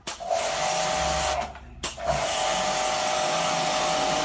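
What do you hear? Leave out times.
Electric pressure washer running while its trigger gun sprays water into a wall-mounted split air conditioner's indoor unit: a steady motor whine under the hiss of the jet.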